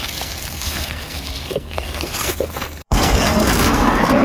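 Outdoor background noise with a few faint handling sounds among trash bags. About three seconds in the sound cuts out for an instant and returns louder, as rustling and wind on a moving phone microphone.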